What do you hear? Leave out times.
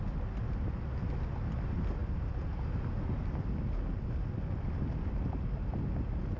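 Steady wind noise buffeting the microphone of a velomobile riding at speed.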